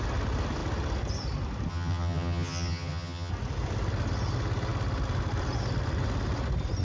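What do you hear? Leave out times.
Busy street ambience: a steady rumble of motorbike and car traffic, with a few faint short high chirps now and then.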